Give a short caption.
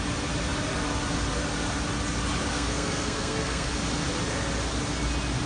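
Steady mechanical hum of a factory floor, like ventilation or running machinery, with a constant drone that stays even throughout.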